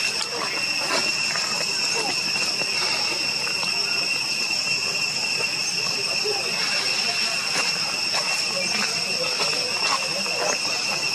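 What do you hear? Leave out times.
Insects chirring: one steady, unbroken high-pitched drone, with a few short clicks over it.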